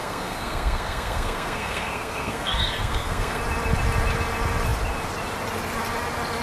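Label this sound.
bee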